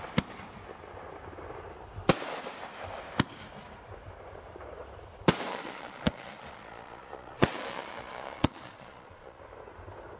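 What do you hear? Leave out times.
Consumer fireworks cake firing shot after shot.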